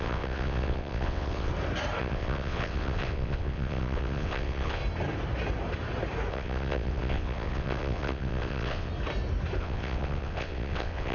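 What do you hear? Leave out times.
Loaded freight flatcars rolling steadily past: a continuous rumble of steel wheels on rail, with repeated clicks as the trucks cross rail joints.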